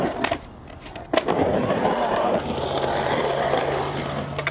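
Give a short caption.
Skateboard wheels rolling and carving across a concrete bowl, with repeated sharp clacks of the board and trucks striking the concrete.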